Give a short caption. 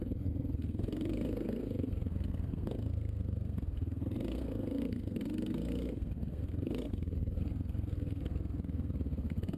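Dirt bike engine heard from on board while riding a rough trail, its pitch rising and falling over and over with the throttle. Clatter and knocks from the bike going over rocks and bumps run through it.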